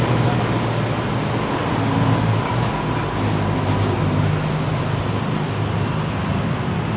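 Steady low rumble of street traffic, with engines running nearby.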